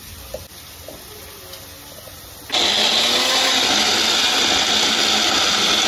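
Electric mixer grinder switching on suddenly about halfway through and running steadily, grinding chopped tomatoes into a purée. Before it, a few faint clicks of tomatoes being cut into the jar.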